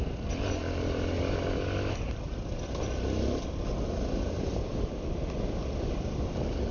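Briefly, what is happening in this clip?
Kawasaki KLX150 dirt bike's single-cylinder four-stroke engine running under load during off-road riding, its pitch repeatedly climbing and dropping back as the rider revs and shifts.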